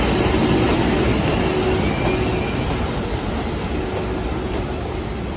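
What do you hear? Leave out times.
EF81 electric locomotive hauling two KiHa 110 diesel railcars, their engines shut down, rolling slowly in and braking to a stop.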